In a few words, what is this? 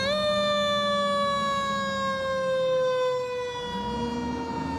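fire engine siren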